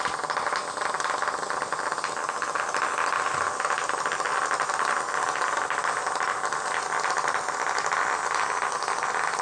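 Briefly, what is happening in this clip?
A small battery-powered interactive cat toy running steadily, its little motor whirring with a continuous fine rattle as it moves over the floor.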